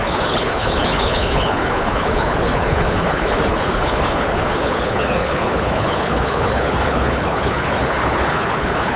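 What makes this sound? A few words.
outdoor ambience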